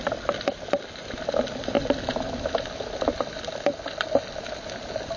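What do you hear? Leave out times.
Underwater sound: bubbling and water movement with many irregular sharp clicks and knocks over a steady hum.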